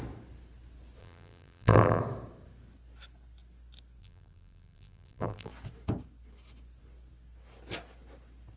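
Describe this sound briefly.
Paper sheets and a steel ruler handled on a cloth-covered tabletop.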